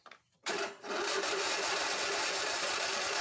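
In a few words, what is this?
starter motor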